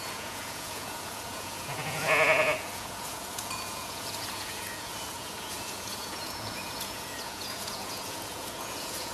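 A sheep bleats once, a wavering call a little under a second long about two seconds in, over a steady faint background hiss.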